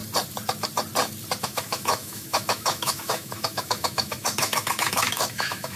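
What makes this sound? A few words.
spatula in wok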